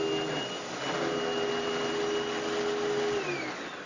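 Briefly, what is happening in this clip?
Loud old upright vacuum cleaner running with a steady motor whine.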